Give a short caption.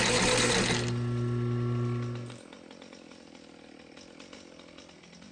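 Handheld angle grinder with a sanding disc sanding a carved hardwood panel.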